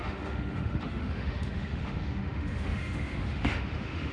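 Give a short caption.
Diesel-hauled passenger train passing slowly at close range.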